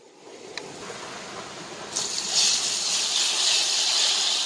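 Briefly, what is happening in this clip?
Wooden pestle pounding chillies and garlic in a coconut-shell mortar.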